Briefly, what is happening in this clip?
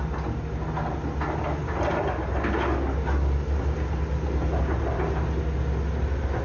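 Caterpillar hydraulic excavator's diesel engine running steadily as it digs soil.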